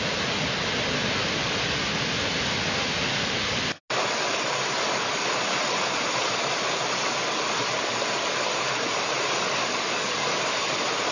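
A large waterfall pouring steadily, with a deep rumble under the hiss of the water. About three and a half seconds in it breaks off briefly and gives way to a smaller rocky stream rushing over stones, lighter and without the deep rumble, which cuts off suddenly near the end.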